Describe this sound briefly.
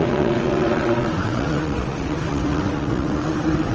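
Drift cars, BMW 3 Series saloons among them, sliding sideways with tyres squealing and scrubbing.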